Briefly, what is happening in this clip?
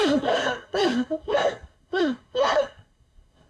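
A person crying.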